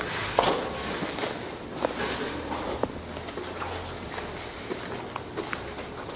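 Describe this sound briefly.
Footsteps on a concrete floor with scattered light ticks, over a faint steady room hum.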